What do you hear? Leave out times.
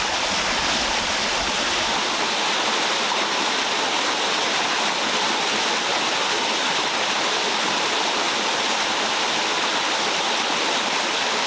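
A stream running steadily, an even, unbroken wash of water noise.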